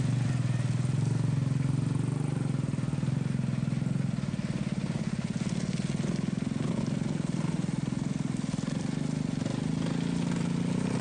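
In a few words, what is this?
truck engine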